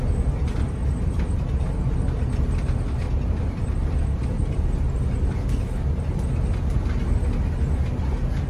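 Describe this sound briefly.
Hino R260 bus underway: steady diesel engine sound with road noise, heavy in the low end.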